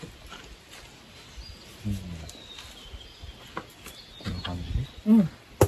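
Wooden spatula working ground meat and rice in a cast-iron pot, with two sharp taps about three and a half and five and a half seconds in. Short low vocal sounds come just before the second tap.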